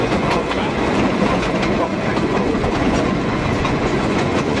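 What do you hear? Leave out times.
A narrow-gauge steam train running along the line, heard from a carriage: a steady rumble with constant clicking and clatter of wheels on the track.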